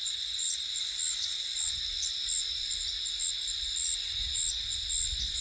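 Steady high-pitched trilling of an insect chorus, with a quicker repeating chirp layered above it. A low rumble on the microphone builds from about two seconds in.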